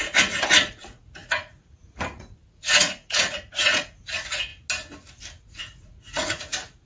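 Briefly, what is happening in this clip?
A metal hand tool scraping rust and scale from inside the bore of a cast-iron engine water hopper.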